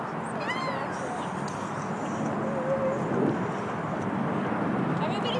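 Steady street traffic noise with people shouting and whooping without clear words: a high-pitched yell about half a second in and a quick run of shouts or laughter near the end.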